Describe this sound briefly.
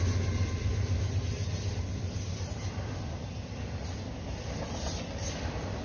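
Intermodal freight train approaching and rolling past close by.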